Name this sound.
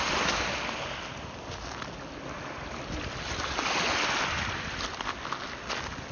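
waves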